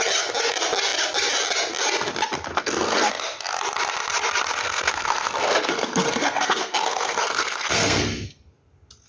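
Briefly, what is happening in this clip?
Hands rubbing and squeezing an inflated latex balloon.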